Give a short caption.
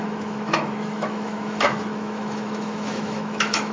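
Scattered metal clicks and knocks as a steel anchor bolt (threaded rod) is handled against a rusty door-hinge screw head.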